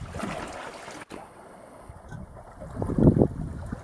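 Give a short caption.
Wind buffeting the microphone over sea water splashing around a small boat.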